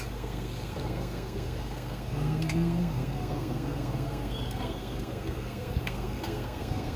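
Steady low mechanical hum with a few sharp clicks. A louder droning swell with a slightly rising tone comes about two seconds in and fades within a second.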